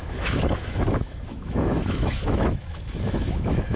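Wind buffeting the microphone with a heavy, steady rumble, with several short rushes of water along the boat's hull.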